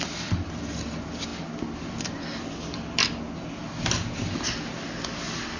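Small clicks and taps of a smartphone's plastic and metal internal parts being handled and pressed into place during reassembly, with two sharper clicks about three and four seconds in.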